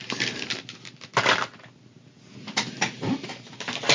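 Plastic lure packaging being handled: irregular crinkling and clicking, with a louder rustle about a second in and a quick run of clicks near the end.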